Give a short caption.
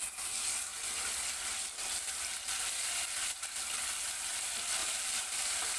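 Onions and ginger-garlic paste sizzling in hot oil in a pressure cooker, stirred with a wooden spatula that scrapes and knocks against the pan many times.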